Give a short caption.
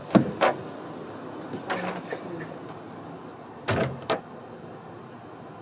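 Crickets chirping in a steady, high-pitched insect chorus.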